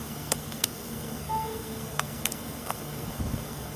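iPhone 4S giving its brief, faint charging chime about one and a half seconds in, the sign that it has started charging from the solar panel's USB port. A few faint clicks of the cable and phone being handled come before and after it.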